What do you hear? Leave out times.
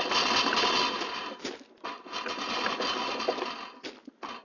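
A 7½-inch-gauge live-steam miniature train.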